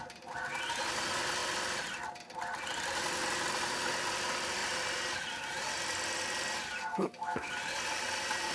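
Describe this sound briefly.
Gammill Statler Stitcher computer-guided longarm quilting machine stitching steadily through a quilt, with a few brief stops along the way.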